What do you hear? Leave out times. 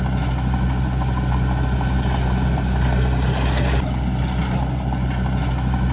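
Crawler bulldozer's diesel engine running steadily while it pushes soil.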